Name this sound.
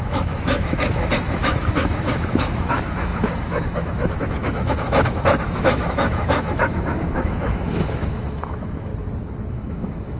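dog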